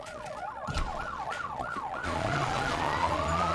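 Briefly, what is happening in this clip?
Police car sirens, several overlapping: a slow falling wail.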